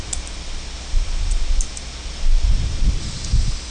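A few faint, sharp clicks at a computer desk over low rumbling bumps.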